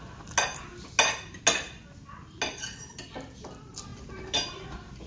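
Metal knife and fork clinking against a plate while food is cut and scooped: three sharp clinks in the first two seconds, then a few softer taps.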